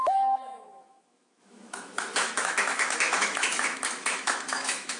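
A group of people clapping in applause, starting about two seconds in and cutting off suddenly near the end. It is preceded by a brief pitched sound with a few sharp clicks.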